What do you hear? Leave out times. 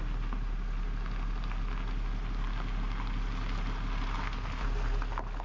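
Tow truck engine idling steadily.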